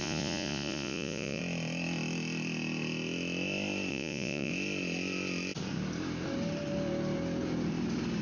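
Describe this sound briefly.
Classic enduro motorcycle engines revving up and down as the bikes ride past one after another on a muddy trail. The engine note keeps rising and falling.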